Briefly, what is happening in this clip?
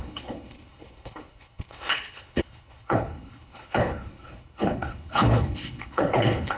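Irregular metal clunks and knocks, about seven of them, as the CV joint of an RCV axle shaft is wrestled by hand into a GM Dana 44 steering knuckle.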